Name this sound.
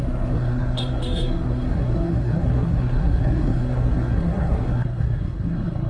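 motorcycle engine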